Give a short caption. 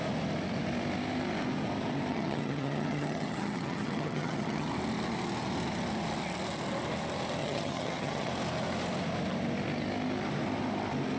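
Several quarter-midget race cars, small single-cylinder Briggs & Stratton Animal engines, running together around a dirt oval. Their buzz is steady and dense, with the pitch rising and falling as the cars speed up on the straights and ease off into the turns.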